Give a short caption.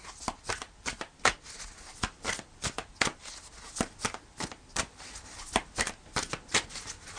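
Tarot deck being shuffled by hand.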